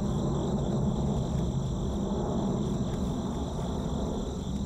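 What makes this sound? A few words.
crickets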